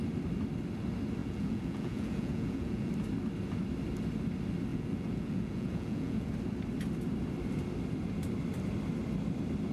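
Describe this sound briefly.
Cabin noise of a Boeing 737-800 landing: a steady rush of engines and airflow.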